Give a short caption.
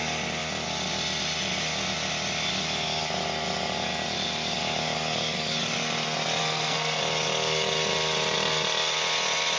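Backpack brush cutter's engine running steadily at working speed while its nylon-line trimmer head cuts grass. The engine speed wavers slightly a few times.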